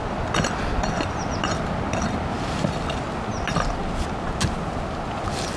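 Prospector's hand pick striking into hard, stony dirt, about six sharp blows a second or so apart, digging down to a metal-detector target.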